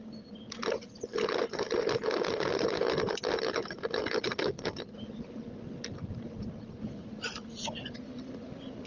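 Bicycle rattling and clattering as it runs over a rough, cracked stretch of path, from about half a second in to about four and a half seconds in, then quieter steady riding noise. The audio is sped up to double speed.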